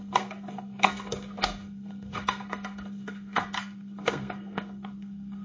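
Scattered plastic clicks and taps from a Radiolink RC6GS V2 pistol-grip transmitter as its battery compartment cover is worked back into place by its tab, about a dozen sharp clicks in all. A steady low hum runs underneath.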